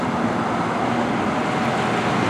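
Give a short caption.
Fire trucks responding.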